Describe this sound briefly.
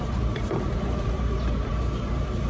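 Steady low background hum.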